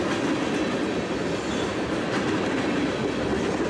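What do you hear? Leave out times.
Train rolling past at steady speed, its wheels clicking over rail joints in an uneven clickety-clack over a continuous rumble of steel wheels on rail.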